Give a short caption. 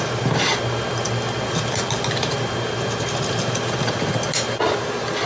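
Pizza cutter rolling through a crisp grilled tortilla wrap on a ceramic plate: irregular crackly crunches and light clicks.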